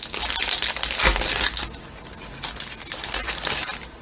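Foil wrapper of a Panini Revolution basketball card pack being torn open and crinkled, loudest about a second in, then fainter crinkling near the end.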